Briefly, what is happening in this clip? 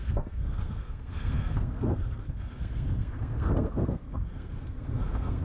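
Wind buffeting the action camera's microphone while a mountain bike rolls fast down a rough dirt trail, tyres crunching over loose stones. Frequent short clicks and knocks from the bike rattling over the bumps run through the wind.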